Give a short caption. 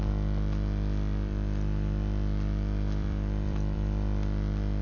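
Steady electrical hum and hiss from a computer recording setup.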